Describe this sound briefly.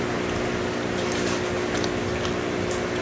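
Close-up chewing of a hamburger, with faint wet mouth clicks now and then, over a steady low hum.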